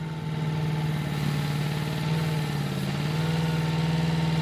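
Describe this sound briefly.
Hanix mini excavator's engine running steadily, its pitch dipping slightly as the hydraulics take load, with a few sharp clanks from the machine.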